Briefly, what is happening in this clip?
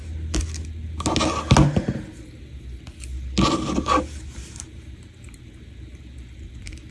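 Silver-plated copper wire being worked with hand jewellery tools while trimming a pendant's bail wires: scattered sharp metal clicks.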